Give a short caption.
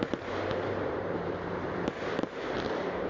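Fireworks display.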